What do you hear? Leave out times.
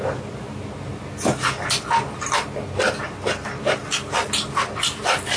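Chopsticks stirring and lifting stir-fried ramen with bean sprouts in a shallow pan.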